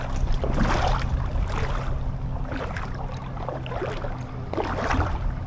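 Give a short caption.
Boat engine running steadily at low speed, with water splashing against the hull several times.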